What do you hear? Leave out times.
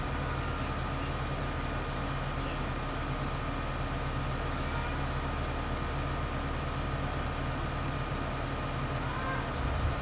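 An engine running steadily: a constant whine over a low hum.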